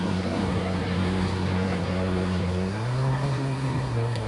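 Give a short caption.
Lamborghini Aventador's V12 idling steadily.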